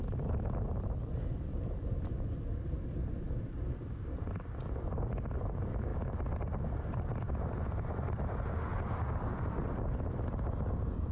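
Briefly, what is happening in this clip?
Wind buffeting the microphone of a handlebar-mounted GoPro Hero 8 Black while cycling: a loud, steady low rumble, with short knocks here and there from bumps in the road.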